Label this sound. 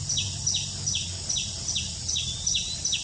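forest ambience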